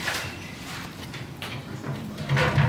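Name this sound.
clatter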